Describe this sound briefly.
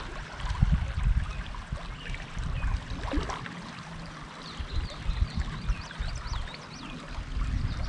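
Small creek running over a shallow riffle, with uneven low rumbling from wind buffeting the microphone.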